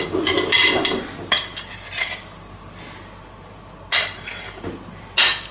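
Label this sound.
cake server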